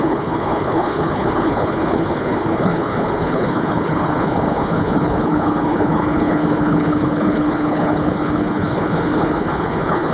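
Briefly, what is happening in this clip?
Detroit diesel engine of a 250 kVA generator set running steadily, a constant engine drone with a steady hum.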